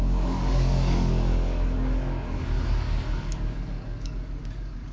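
A low engine rumble that swells about a second in and then slowly fades, with a few faint ticks over it.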